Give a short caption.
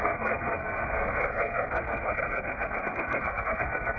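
Aerosol can punctured by a .177 air-rifle pellet and venting its contents.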